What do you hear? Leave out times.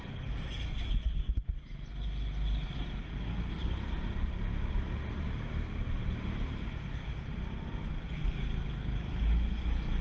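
Go-kart running at racing speed around an indoor track, its motor and tyre noise heard from the driver's seat.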